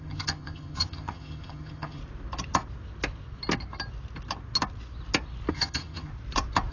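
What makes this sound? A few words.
wrench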